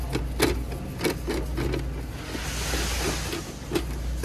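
Plastic parts of an opened Northwestern toy capsule vending machine being handled by a gloved hand: a run of irregular knocks and clicks, with a brief rustle near the middle, over a steady low hum.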